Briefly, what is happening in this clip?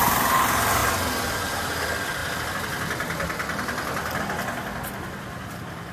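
A vehicle engine running close by with an even pulse.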